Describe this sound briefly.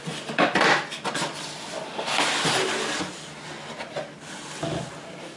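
A product box and its packaging being opened and handled by hand: rubbing and sliding hiss with scattered knocks and clicks.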